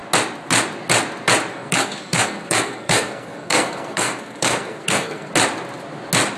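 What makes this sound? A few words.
meat mallet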